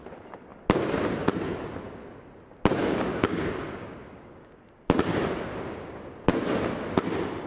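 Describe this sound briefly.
GAOO Memories fireworks battery firing salute (Salut) shots.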